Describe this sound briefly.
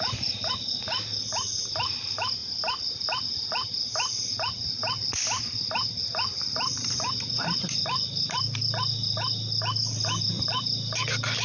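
Night chorus of insects and frogs: a steady high insect trill.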